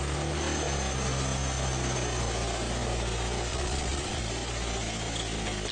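An engine running steadily with a low hum whose pitch shifts slightly about half a second in, and a few light clicks near the end.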